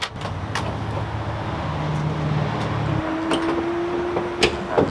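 Several sharp clicks and knocks as hands work on an aluminium diamond-plate truck camper shell and its rear door, over a low steady hum that stops about three seconds in.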